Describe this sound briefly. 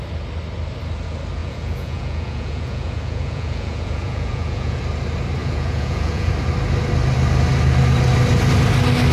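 BNSF diesel-electric locomotives at the head of a coal train approaching, their low engine rumble growing steadily louder as they near.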